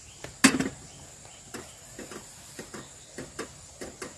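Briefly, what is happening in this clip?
A wooden stirrer swirls and scrapes in a ceramic mug of coffee.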